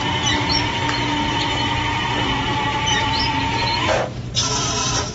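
Small hobby-robot electric motors whining steadily, with faint squeaks, as the robot drives. The whine stops about four seconds in. A short whirring, rattling burst follows about a second later.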